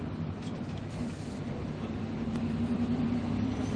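Engine drone and road noise heard inside a moving vehicle. The engine note rises a little in the second half.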